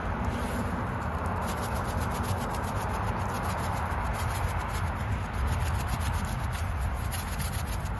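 Vegetables and chicken broth sizzling in a pan over a campfire: a steady hiss with fine crackling pops throughout.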